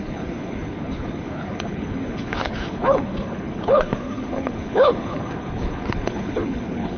Meñakotz (basque country)
2009/7/21. 13:57h. Meñakotz. Some stupid conversations on a summer day in the beach.